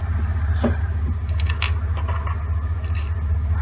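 A steady low hum, with a sharp click about a second in and a few light ticks after it, from small carburetor parts and screws being handled during disassembly.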